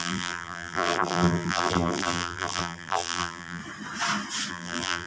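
Hands working crumbly bread dough against a steel trough: irregular rustling, scraping and patting strokes, about two or three a second.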